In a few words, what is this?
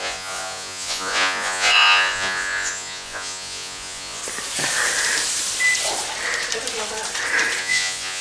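dishes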